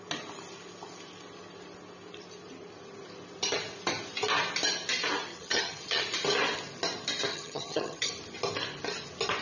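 Metal spoon stirring ingredients in oil in an aluminium pressure cooker, clinking and scraping against the pot a couple of times a second, starting about three and a half seconds in.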